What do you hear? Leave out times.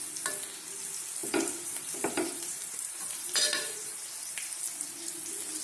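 Sliced onions sizzling steadily in hot oil in a kadhai.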